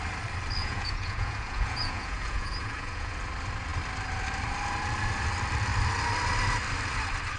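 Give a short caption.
Go-kart engine heard from on board while lapping, its pitch rising and falling several times as the throttle is opened on the straights and eased for the corners, with wind rumbling on the microphone.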